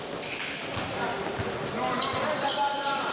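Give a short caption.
A live basketball game in a large gym: the ball bouncing on the court as players dribble, with players and spectators shouting throughout.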